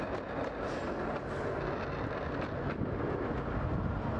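A fairground railway ride's open passenger carriages rumbling along the track in motion, with a few faint clicks.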